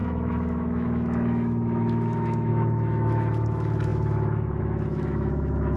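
A boat motor running steadily: a constant drone made of several even tones, with a fainter higher whine that rises a little around the middle.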